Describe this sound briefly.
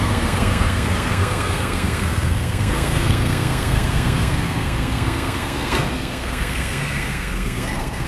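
Small engines of motor vehicles passing close along a narrow street, a three-wheeled auto-rickshaw (bajaj) and motorbikes among them.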